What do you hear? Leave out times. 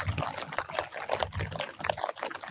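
Light rain pattering on the leaves of an orange tree and the yard, a dense, even spatter of drops.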